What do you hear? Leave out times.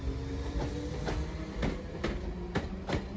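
Class 313 electric multiple unit running into the platform. Its wheels click over the rail joints, the clicks coming faster as the coaches pass close, over a low rumble and a low whine that rises slowly in pitch.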